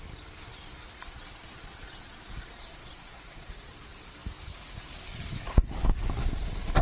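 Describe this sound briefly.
Steady hiss of running water.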